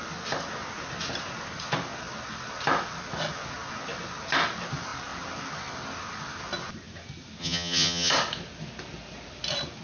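Kitchen knife knocking and cutting on a wooden cutting board as garlic is peeled and a red onion is cut: a few scattered sharp taps, with the loudest cluster about seven and a half seconds in as the onion is split.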